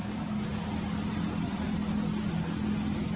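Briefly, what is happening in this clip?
Diesel engine of a Scania tri-axle coach pulling along slowly at low revs, a steady low hum that grows louder as the coach comes closer.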